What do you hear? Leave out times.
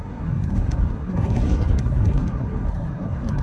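A car driving on the road.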